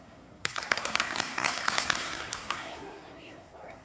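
A small group clapping in a hall for about two seconds, starting just over half a second in, with sharp separate claps. A girl's voice starts speaking near the end.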